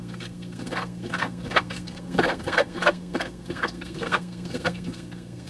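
Chef's knife chopping raw chicken breast on a cutting board: irregular taps and knocks of the blade against the board, about two a second, over a low steady hum.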